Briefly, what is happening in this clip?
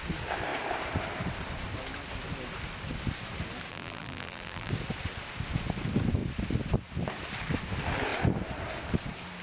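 Gusty wind buffeting the microphone.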